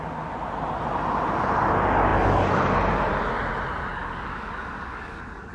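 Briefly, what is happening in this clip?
Twin jet engines of an Embraer E-Jet airliner at takeoff power on the takeoff roll.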